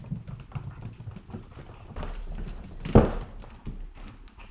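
A cat's and a Chihuahua's paws and claws tapping and scrabbling on a hardwood floor in quick, irregular clicks as they play. There is one loud thump a little over three seconds in.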